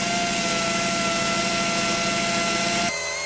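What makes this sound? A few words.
die grinder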